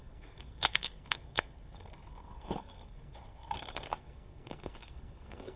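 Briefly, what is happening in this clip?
Lay's potato chips being bitten and chewed.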